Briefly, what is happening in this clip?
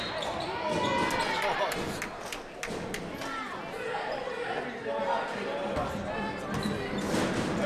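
Basketball being dribbled on a hardwood gym floor, short sharp bounces echoing in the large hall, under continual shouting and chatter from players, coaches and spectators.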